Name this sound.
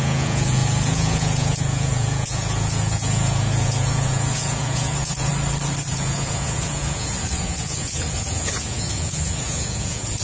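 vehicle engine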